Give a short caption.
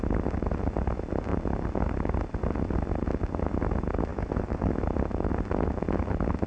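Steady hiss and crackle of an old film soundtrack with a low hum, carrying no distinct sound events.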